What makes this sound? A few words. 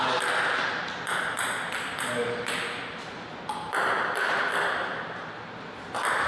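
table tennis ball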